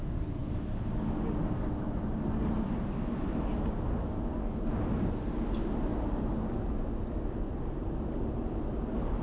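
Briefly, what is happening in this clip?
Wind blowing over the microphone on a cruise ship's open deck at sea, over a steady low rumble from the ship.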